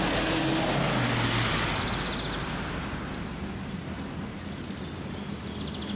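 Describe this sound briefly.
Outdoor ambience with steady background noise.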